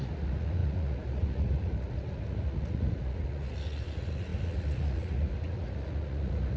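Steady low rumble of outdoor noise: the river current and wind on the microphone, with no distinct event.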